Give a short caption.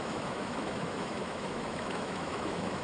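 Truckee River flowing shallow over rocks.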